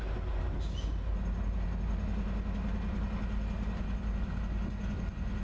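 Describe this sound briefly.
A train's multi-tone air horn sounds two blasts.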